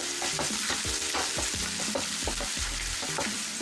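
Chopped tomatoes and onions sizzling in hot oil in a pan, with a spatula stirring them and knocking and scraping against the pan in short, irregular strokes.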